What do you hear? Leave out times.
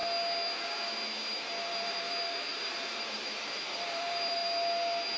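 Upright vacuum cleaner running steadily with a constant whine.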